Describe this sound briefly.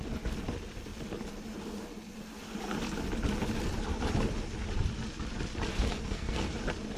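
Mountain bike ridden fast down a dirt and gravel forest trail: tyres crunching over the ground and the bike rattling over bumps, with wind buffeting the camera's microphone.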